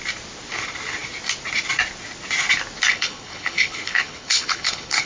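Small plastic and metal parts of a DJI Robomaster S1 gimbal housing being handled and unscrewed: a scattered run of sharp clicks and clinks, with brief whirring that comes and goes.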